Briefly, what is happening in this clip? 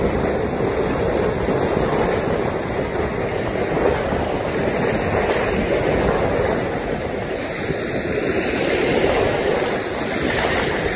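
Lake Michigan surf breaking on the shore in a steady wash, with wind buffeting the microphone.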